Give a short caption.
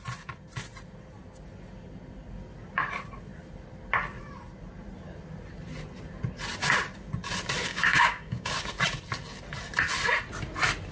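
Chef's knife dicing an onion on a wooden cutting board.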